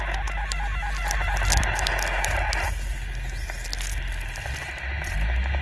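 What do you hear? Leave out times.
CB radio receiver hissing static through its speaker while its channel knob is turned through the band: the noise breaks and changes several times as the channels switch.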